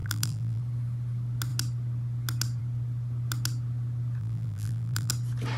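Computer mouse clicking: about five quick double clicks, each a press and release, spaced a second or so apart, over a low steady hum.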